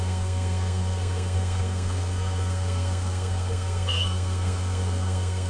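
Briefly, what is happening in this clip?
Steady low electrical hum with faint room tone, unchanging throughout.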